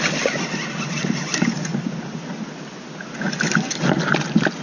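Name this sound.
boat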